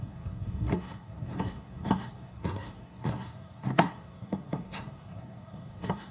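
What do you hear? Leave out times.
Knife slicing shallots on a plastic cutting board.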